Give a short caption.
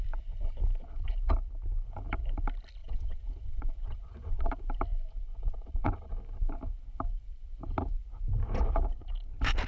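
Underwater sound through a speargun-mounted camera's housing.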